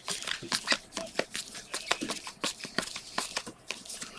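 Football trading cards being flipped through by hand, each card sliding and snapping against the next in a quick, irregular run of light clicks, several a second.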